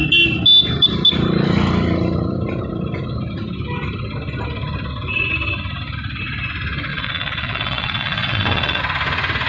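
Mahindra Supro mini truck's engine running steadily beside its raised hydraulic tipper body, with a quick run of about five short, loud, sharp sounds in the first second and a half.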